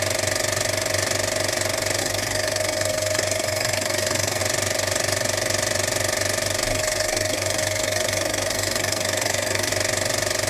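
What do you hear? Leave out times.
A machine running steadily: a fast, even rattle over a constant hum, unchanging throughout.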